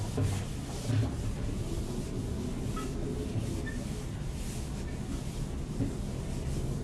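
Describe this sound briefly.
Whiteboard being wiped with an eraser: a faint steady rubbing.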